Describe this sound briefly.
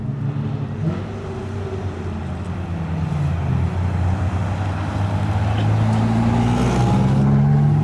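Supercars driving past in a line.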